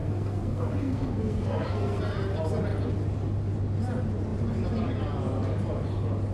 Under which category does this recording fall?
Soundscapes > Urban